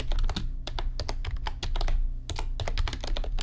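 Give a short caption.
Fingers typing quickly on a backlit computer keyboard.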